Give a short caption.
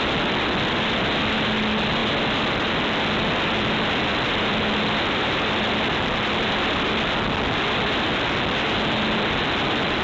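Steady, loud rush of wind and propeller noise on a small onboard microphone aboard a ParkZone T-28 Trojan electric RC plane in flight.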